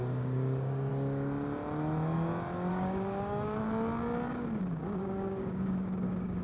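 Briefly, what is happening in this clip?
Honda CBR1100XX Blackbird's inline-four engine running under way.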